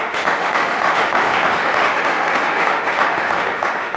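Audience applause breaking out suddenly as the piece ends, a dense, steady patter of many hands clapping.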